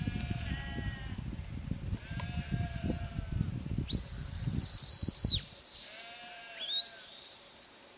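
Sheep bleating repeatedly while a shepherd's whistle gives a sheepdog a long, steady, high note around the middle, then short rising whistles near the end. A low rumble of wind on the microphone runs underneath until the long whistle stops.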